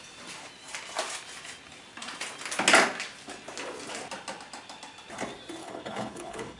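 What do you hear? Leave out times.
Kitchen handling sounds: dishes and utensils clinking and clattering irregularly.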